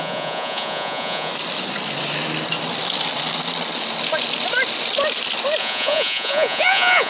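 A small Lego RC car's motor and plastic wheels rolling over concrete and paving bricks: a high hiss with small clicks and rattles that grows louder as the car comes closer. From about halfway, short rise-and-fall vocal sounds repeat about twice a second, loudest near the end.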